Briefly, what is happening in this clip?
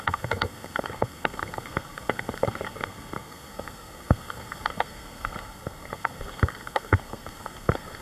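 Irregular clicks, knocks and rubbing from a camera being jostled as it is carried through wet undergrowth.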